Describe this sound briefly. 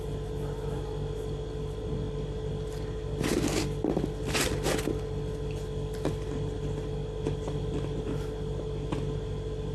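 Steady low electrical hum with a faint even tone.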